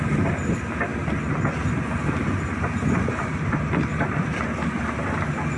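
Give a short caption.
Small fishing boat's engine running steadily, a constant low hum, with scattered knocks and clicks over it.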